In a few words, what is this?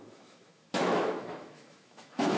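thud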